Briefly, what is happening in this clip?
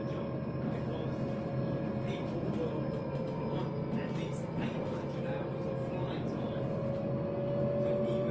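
Inside a Volvo B7TL double-decker bus on the move: a steady drivetrain whine that drifts slowly down in pitch, over road noise and rattling of the body and fittings.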